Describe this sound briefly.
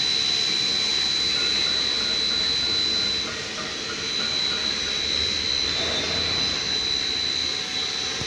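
A 1300 mm hot foil slitter-rewinder running at speed, with foil strips feeding over its rollers. It makes a steady, continuous machine noise with a constant high-pitched whine over it.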